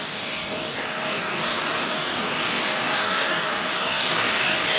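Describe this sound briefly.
Learjet 40 business jet passing on its twin Honeywell TFE731 turbofans: steady jet noise with high whining tones that slide slowly down in pitch.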